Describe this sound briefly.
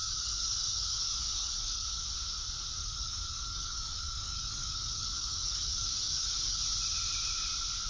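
Cicadas singing in chorus.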